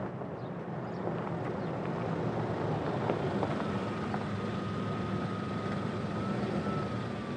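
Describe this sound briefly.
Suzuki SUV driving slowly along a dirt track and pulling up, its engine hum growing louder as it approaches.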